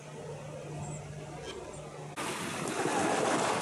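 A faint low steady hum, then an abrupt change about two and a half seconds in to the louder wash of small waves breaking on a sandy shore, with wind on the microphone.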